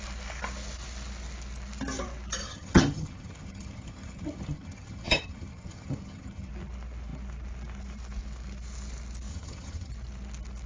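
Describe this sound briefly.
Takoyaki batter sizzling as it is ladled into the hot, oiled wells of a takoyaki pan.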